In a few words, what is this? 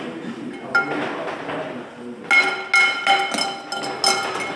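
bell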